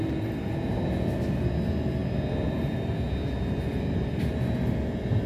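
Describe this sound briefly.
Running noise heard inside a moving SMRT C151 metro train carriage: a steady, even rumble of wheels on rail and running gear.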